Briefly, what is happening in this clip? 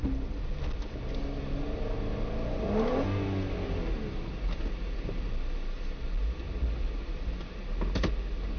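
Off-road vehicle's engine pulling slowly over a rough sandy track.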